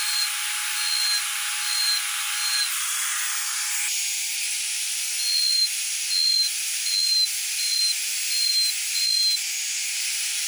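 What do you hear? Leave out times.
Handheld rotary tool running with a steady high whine.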